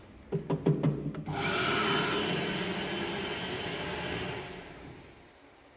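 Sensor-activated hand dryer set into the wall, started by a hand waved under it: a few knocks as its motor starts, then a loud steady rush of air with a high tone in it for about three seconds, fading away as it stops.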